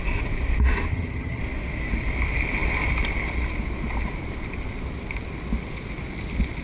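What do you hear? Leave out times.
Steady low background rumble and noise.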